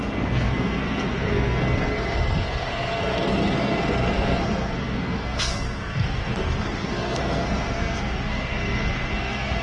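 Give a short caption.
Heavy tow truck's engine idling steadily, with a few sharp knocks and rustles of handling and movement through dry leaves.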